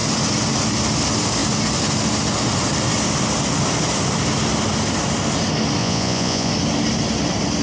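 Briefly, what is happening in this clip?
Schwarze A7 Tornado regenerative-air street sweeper running as it sweeps: a steady hum from the engine and blower under a loud hiss of air and brushes, fading slightly as it pulls away.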